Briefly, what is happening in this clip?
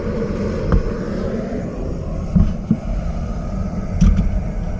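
Cooking handling at a camp stove: a few light knocks and scrapes of a utensil and pan.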